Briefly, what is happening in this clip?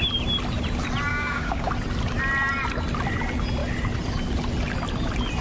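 Many songbirds chirping and twittering in quick overlapping calls over a steady rush of water.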